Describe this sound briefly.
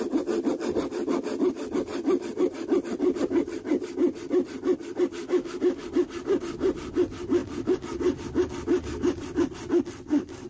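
A hand saw made from a wood-pruning reciprocating-saw blade cutting through a dry stick.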